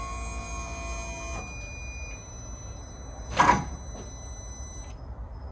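Ferrari F430 with the ignition switched on just before a cold start: steady high electrical whines that cut out in steps about one and a half seconds in, a brief sharp noise about three seconds in, then faint regular beeping.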